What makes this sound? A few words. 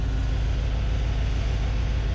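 tractor engine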